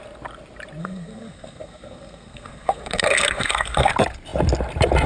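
Water heard from a submerged action camera: muffled and quiet underwater at first, then loud splashing and sloshing from about two and a half seconds in as the camera comes up at the surface beside a boat hull.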